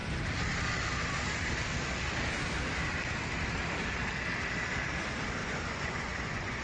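Steady rushing noise with a low rumble, wind on the microphone, with a faint whine from an Axial XR10 electric RC rock crawler's motor and gears as it climbs a rock face.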